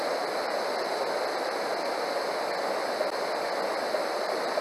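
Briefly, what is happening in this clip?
Steady rushing of a river flowing over a cobble bed.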